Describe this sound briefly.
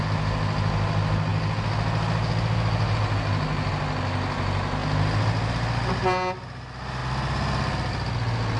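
Detroit Diesel engine of an FTF heavy truck running steadily as the truck pulls away.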